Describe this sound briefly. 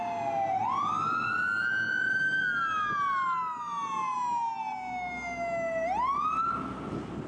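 Sirens of a fire department tiller ladder truck and a battalion chief's vehicle responding code 3. They wail up and down, growing louder as they approach.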